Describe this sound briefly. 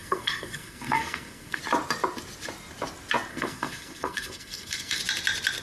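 Small paintbrush scrubbing white wine vinegar into the corroded metal contacts of a plastic battery holder in a ceramic bowl, cleaning off battery leakage.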